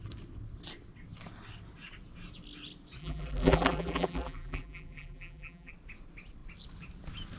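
Outdoor ambience with a brief rushing noise about three seconds in, then a small bird giving a quick run of short, evenly spaced high chirps, about five a second for some two seconds.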